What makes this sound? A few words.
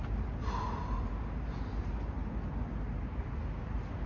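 breathing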